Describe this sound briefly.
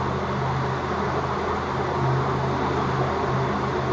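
A steady machine hum over a rushing, whirring noise, with no breaks.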